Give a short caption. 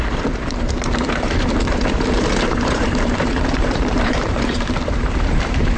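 Full-suspension mountain bike ridden fast down a rocky dirt singletrack, heard from a camera mounted on the rider: a steady rush of tyre and wind noise with frequent rattles and knocks from the bike over rocks and roots.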